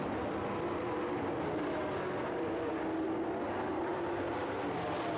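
Several dirt-track race trucks running hard in a pack. Their engine notes overlap and rise and fall as they go round the oval.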